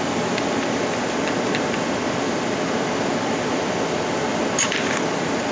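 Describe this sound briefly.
Steady hum of powered-on machine-shop equipment, made up of several constant tones.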